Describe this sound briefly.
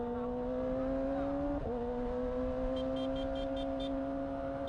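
Kawasaki Ninja ZX-25R's inline-four engine through a Yakuza R7 aftermarket exhaust, heard from the saddle while riding.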